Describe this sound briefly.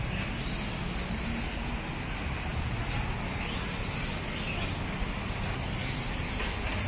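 Electric RC racing cars run laps, their motors and gears making high-pitched whines that rise and fall again and again as the cars speed up, brake and pass by.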